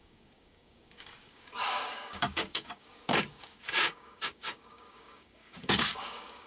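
Wooden boards being handled and fitted while a shelf unit is assembled: a scraping, creaking stretch followed by a few separate sharp knocks of wood on wood.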